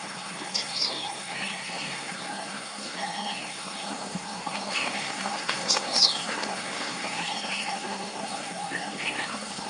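Red-whiskered bulbul calling: short whistled chirps and slurred notes at irregular intervals, the loudest about six seconds in. Underneath is a steady faint background hum and hiss.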